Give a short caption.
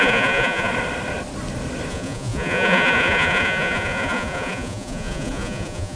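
A woman breathing slowly and audibly.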